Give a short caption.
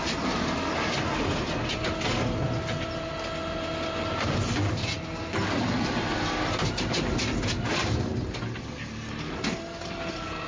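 An automated side-loader garbage truck's hydraulic arm grips a wheeled trash cart, lifts it and tips it into the hopper. The cart and the falling trash knock and clatter repeatedly over the running truck, and the hydraulics whine steadily at times.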